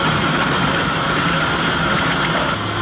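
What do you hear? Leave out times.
Stryker armoured vehicle's diesel engine and drivetrain running on the move, heard from inside the hull beneath an open hatch.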